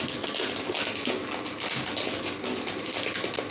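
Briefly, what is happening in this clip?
Foil trading-card pack wrapper crinkling and tearing open in the hands: a rapid, irregular run of sharp crackles.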